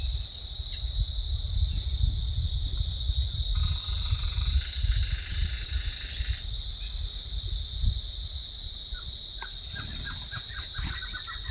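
Steady high-pitched insect drone over a low rumble, with bird calls: a patterned call about three and a half to six seconds in, and a rapid run of short descending notes, about five a second, near the end.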